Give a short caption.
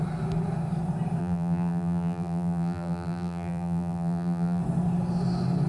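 Steady low background hum, unchanging throughout.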